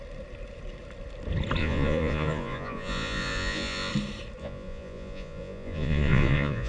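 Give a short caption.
Scuba diver breathing through a regulator underwater: a hiss on each inhale.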